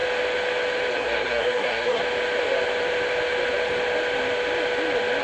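Steady hiss with a constant high hum, and faint wavering voices in the background.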